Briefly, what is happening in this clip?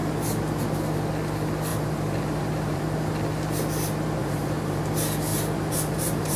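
Pencil sketching on paper.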